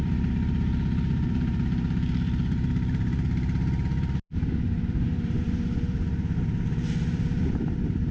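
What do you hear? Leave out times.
A small wooden passenger boat's inboard engine running steadily under way, a deep, even drone with a strong low hum.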